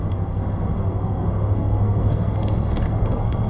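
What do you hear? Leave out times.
Truck engine and tyre noise heard from inside the cab while towing a trailer: a steady low drone under a rushing road noise, slowly getting louder.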